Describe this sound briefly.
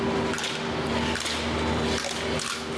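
Slalom gate poles struck by a passing skier.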